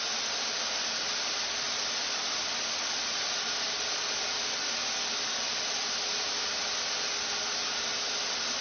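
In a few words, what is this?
turbine sprayer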